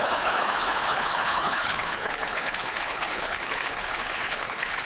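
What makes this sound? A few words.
audience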